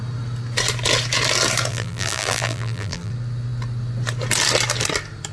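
Crinkly plastic bag of dried Sichuan peppercorns being handled and shaken out into a hand, in several short spells of crinkling. A steady low hum runs underneath and cuts off about four and a half seconds in.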